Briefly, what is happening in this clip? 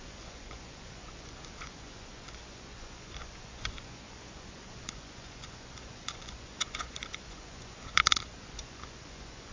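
Irregular sharp clicks and taps heard underwater through the camera housing as carp and tench nose at and bump the camera.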